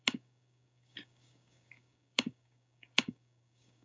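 A few short, sharp clicks spaced irregularly, two close together about three seconds in, over a faint steady low hum.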